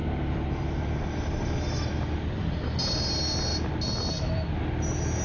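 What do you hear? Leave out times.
Auto-rickshaw engine running steadily under load, heard loudly from inside the open cab, with street-traffic noise around it. Short high-pitched tones come and go several times over the engine.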